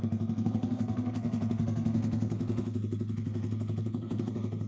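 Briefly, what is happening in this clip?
Sport motorcycle idling through an aftermarket SC Project titanium-type replica slip-on muffler.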